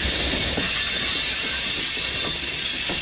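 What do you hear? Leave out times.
Freight train of covered hopper cars rolling past close by, its wheels squealing steadily against the rails on the curve, with wheel clatter over the track underneath.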